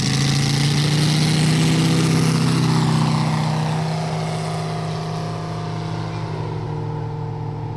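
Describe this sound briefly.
Moki 250 five-cylinder radial engine of a large RC biplane.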